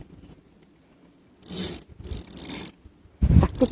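Fishing reel drag ticking out line in two short bursts, then running on continuously near the end, the sign of a fish pulling line from the reel.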